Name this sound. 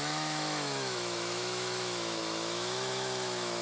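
chainsaw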